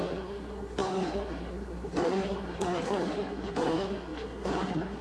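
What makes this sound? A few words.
gunfire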